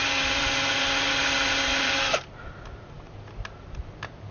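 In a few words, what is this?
cordless drill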